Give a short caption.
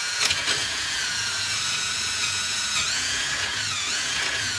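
Cordless drill running steadily as it bores a hole through a small piece of dry, weathered timber held in a vice. Its whine steps up and down in pitch several times as the load changes.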